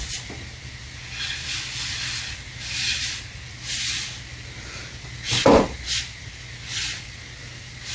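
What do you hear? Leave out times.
A stick dragged and scraped through wet acrylic paint on a panel: a series of faint, irregularly spaced scraping strokes.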